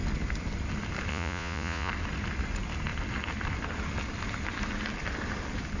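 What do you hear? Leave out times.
Mountain bike rolling down a dirt trail.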